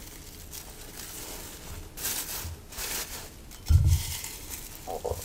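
Soft rustling of a coffee cold-brew filter bag being handled and filled with blue lotus flower, in several short bursts, with a dull thump about three and a half seconds in.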